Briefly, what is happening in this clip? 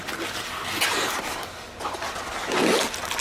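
Rolled diamond painting canvas with its glossy plastic cover film being unrolled and handled by hand: plastic rustling and rubbing.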